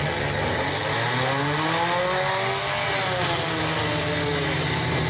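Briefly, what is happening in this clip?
Demolition derby cars' engines running in the arena.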